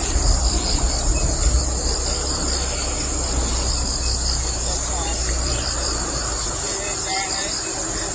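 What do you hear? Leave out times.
Insects chirping and trilling steadily in a high, evenly pulsing chorus, over a low rumble.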